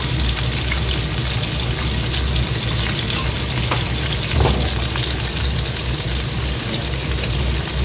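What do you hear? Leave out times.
Thin-sliced pork belly rolls frying in plenty of cooking oil in a nonstick pan: a steady sizzle.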